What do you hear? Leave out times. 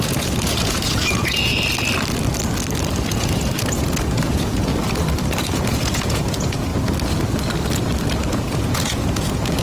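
Small campfire of wood shavings and kindling catching and crackling.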